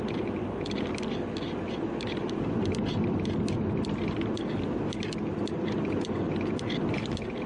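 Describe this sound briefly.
Steady car road and engine noise heard inside the cabin, with an irregular patter of small clicks from the camera's hanging strap knocking against it as the car moves.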